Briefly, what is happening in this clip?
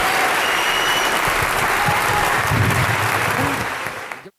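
Audience applauding in an auditorium as the band's last chord dies away.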